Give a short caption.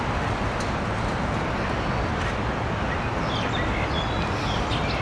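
Steady hum of city traffic in the background.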